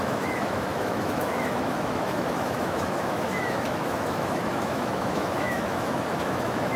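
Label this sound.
rain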